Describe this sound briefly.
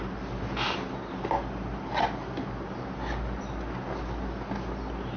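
A small cardboard product carton handled by hand.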